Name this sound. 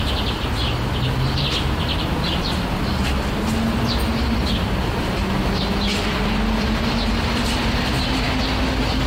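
bird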